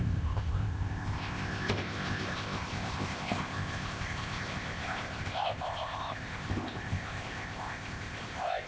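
Lifted 4x4 truck's engine running steadily, the noise rising about half a second in, with a few brief shouts from onlookers.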